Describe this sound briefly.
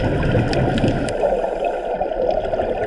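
Scuba diver breathing underwater through a regulator.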